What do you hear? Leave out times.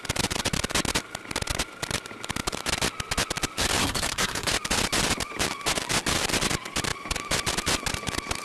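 Onboard-microphone audio from an Axial SCX10 Deadbolt RC crawler sent over a 5.8 GHz analog FPV link.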